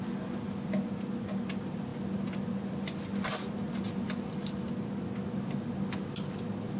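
Small sharp clicks and ticks of a precision screwdriver and tweezers on the iPhone 4's metal frame as tiny screws with metal rings are fitted, the loudest click about three and a half seconds in. A faint steady hum lies underneath.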